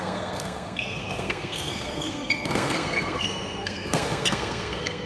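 A badminton rally: rackets strike the shuttlecock with several sharp smacks, and court shoes squeak in short, high chirps on the wooden floor.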